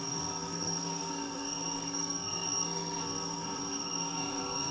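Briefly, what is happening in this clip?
Ryobi electric pressure washer running steadily while its wand sprays water onto concrete, a constant hum with a high steady whine over it.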